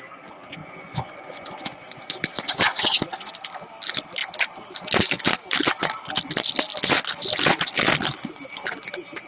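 Foil wrapper of a football trading-card pack crinkling and tearing as cards are handled, a quick run of crackles and rustles for several seconds in the middle, dying down near the end.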